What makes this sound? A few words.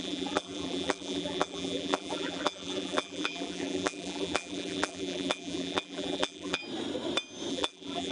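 forging hammer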